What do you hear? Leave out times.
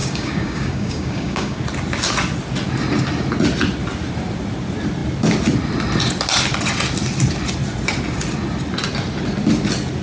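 Paper scraps crinkling and rustling as they are pinched and pressed down onto a stack on a ticket spike, with irregular small clicks and taps scattered throughout.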